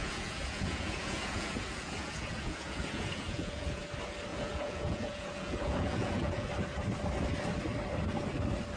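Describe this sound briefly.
Wind buffeting the microphone and water rushing along the hull of a sailboat under way.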